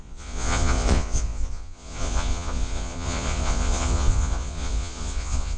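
Mountain bike rolling down a gravel track: tyres crunching over loose stones and wind rumbling on the microphone, with a few sharp clicks and rattles.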